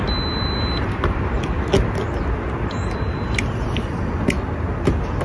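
A few faint, scattered clicks from a small momentary toggle switch being pressed while its terminals are tested with multimeter probes.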